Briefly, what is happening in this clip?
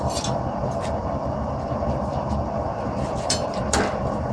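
Steady rushing roar of a running blacksmith's forge.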